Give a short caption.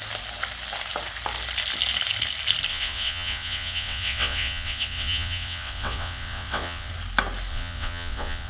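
Chopped onions and whole spices frying in hot oil in a clay kadai: a steady sizzle.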